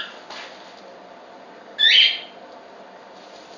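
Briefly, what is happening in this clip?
Cockatiels calling.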